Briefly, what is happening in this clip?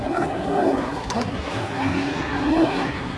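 Drift cars' engines revving hard again and again, the pitch climbing and dropping many times as the cars slide through the corners, with tyres squealing.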